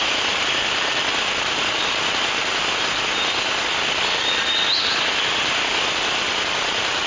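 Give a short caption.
Wild birds calling: several sharp rising whistles and a quick run of chirps over a steady high hiss.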